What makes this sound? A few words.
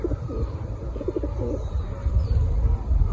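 pigeon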